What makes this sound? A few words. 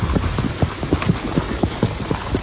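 horse hooves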